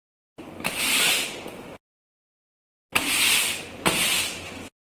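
Long-bristled grass broom swishing across a rug in two bursts of sweeping strokes, each about a second and a half long.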